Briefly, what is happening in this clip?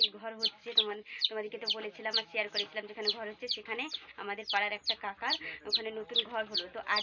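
Chickens clucking and calling continuously.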